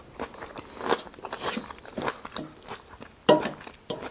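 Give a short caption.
Close-up eating sounds of spicy pork leg with rice eaten by hand: biting and chewing with many sharp wet mouth clicks and some crunch.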